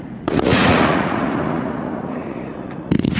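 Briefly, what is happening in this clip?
A 25-shot, 500-gram fan cake firing: a rapid run of sharp shots and bursts, each trailing off in a crackling fizz.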